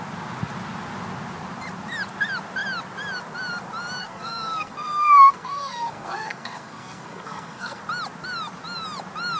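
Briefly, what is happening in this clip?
Miniature American Shepherd puppy whimpering.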